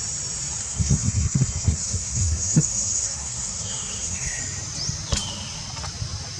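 Steady high-pitched insect chorus, with a run of low thumps and rumbles in the first three seconds and a few short falling whistled calls between about four and five and a half seconds in.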